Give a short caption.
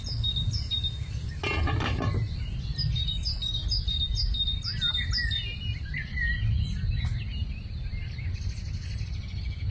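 Food sizzling in a hot frying pan, with occasional knocks of stirring.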